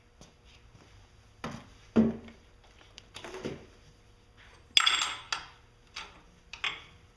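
Small metal fittings and hand tools clinking and knocking while fittings and plugs are taken off a marine engine's exhaust manifold: a handful of separate taps and clatters, one dull thump, and the loudest a ringing metallic clatter a little past halfway.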